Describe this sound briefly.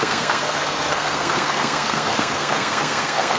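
Motorboat under way.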